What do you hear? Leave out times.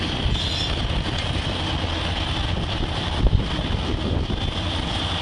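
Freight trains passing: diesel locomotives running with a steady low drone under continuous wheel and rail noise.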